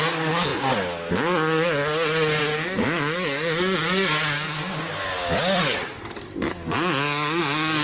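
Two-stroke Suzuki motocross bike ridden hard, its engine pitch rising and falling again and again as the throttle is opened and chopped through the corners, with a couple of brief drops in level late on.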